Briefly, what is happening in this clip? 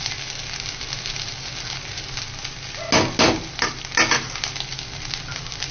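Steel spoon stirring tempered rice in a steel pan over a steady sizzle.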